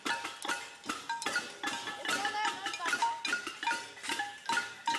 #manifencours 20:00 - 20:15 bruit contre la loi78